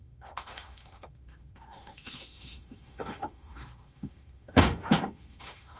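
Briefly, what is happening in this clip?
Clear protective plastic film being peeled off a new inkjet printer's housing, crinkling in scattered crackles.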